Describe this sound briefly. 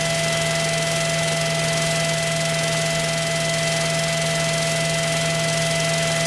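Steady drone and hiss with a few fixed whining tones: the Piper Archer III's engine and cabin noise in cruise, heard through the headset intercom audio feed.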